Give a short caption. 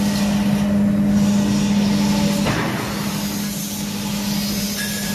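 Stick welding on steel: the arc's rough crackling hiss over the welder's steady low hum, with several abrupt breaks.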